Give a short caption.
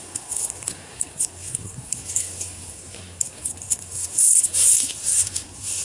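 Fingers scratching and picking at rough tree bark.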